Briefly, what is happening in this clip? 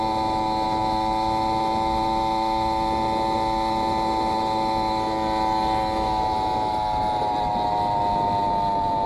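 Two-stroke motorized-bicycle engine kit with an AF80 crank and 49 mm cylinder running at a steady cruising speed.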